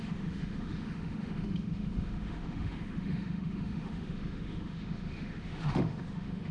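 Yamaha outboard motor running steadily at trolling speed, a low hum with water and wind noise over it. A brief sharp sound, rising in pitch, cuts in about six seconds in.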